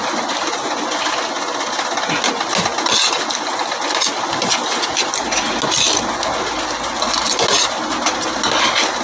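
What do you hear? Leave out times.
Forks and spoons clinking and scraping on plates while eating, irregular sharp clicks over a steady background whir.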